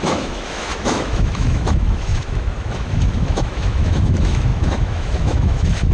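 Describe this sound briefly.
River water rushing over shallow rapids around an inflatable raft.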